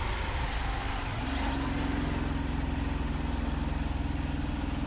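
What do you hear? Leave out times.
Motorcycle engine running steadily while riding.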